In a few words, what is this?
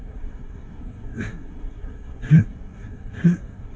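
man's voice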